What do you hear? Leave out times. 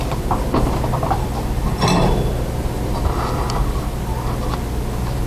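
Scattered light clicks and rustling from hands and rats at a wire rat cage.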